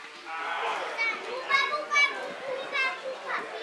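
People at a football ground shouting and yelling. A swell of voices rises about half a second in, then a few loud, high-pitched shouts follow.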